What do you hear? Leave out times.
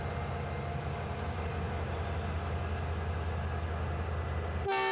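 A D19E diesel-electric locomotive running with a steady low engine drone that grows louder as it approaches.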